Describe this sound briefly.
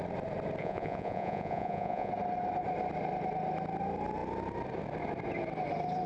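Go-kart motor running under the driver, its pitch rising and falling again and again as the throttle is opened and eased through the corners, heard from the driver's seat.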